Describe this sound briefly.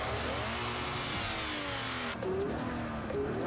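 Subaru BRZ's 2.0-litre flat-four boxer engine free-revving with the car standing still. It is blipped up and let fall back.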